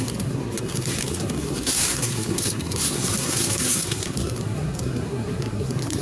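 Thin plastic produce bags crinkling and rustling as they are handled and lifted, in many short crackles, over a steady low background rumble.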